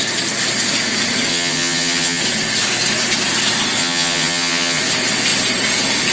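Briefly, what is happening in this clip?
Bathtub tap running steadily into the tub.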